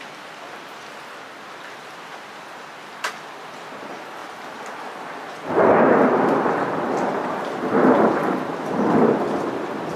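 Thunder from a lightning strike during a night storm: steady rain hiss, then a little over halfway through a sudden loud crack of thunder that rolls on with two more surges before slowly dying down.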